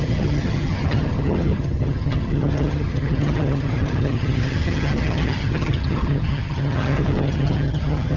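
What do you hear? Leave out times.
Wind buffeting the microphone during a mountain-bike ride: a loud, steady rumble with many small knocks and rattles scattered through it.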